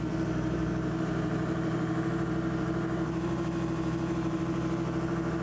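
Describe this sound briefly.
Challenger ultralight's engine and propeller running steadily at cruise power in level flight, a constant pitched drone with no change in speed.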